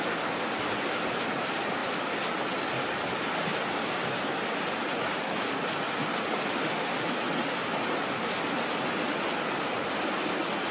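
Steady rushing of a fast-flowing river over rapids.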